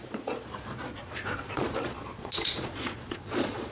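A dog panting in a run of uneven breaths, with one brief sharp sound about two and a half seconds in.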